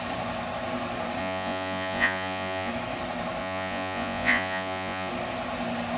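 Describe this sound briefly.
A steady background hum with a few fixed tones, like a running fan or appliance.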